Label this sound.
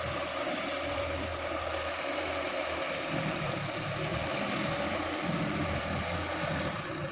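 tractor engine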